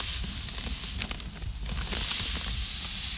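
Granular fertilizer poured from a bag into a plastic broadcast spreader hopper: a steady hiss of granules running, with the bag rustling and a few faint ticks.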